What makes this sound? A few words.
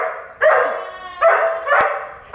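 dog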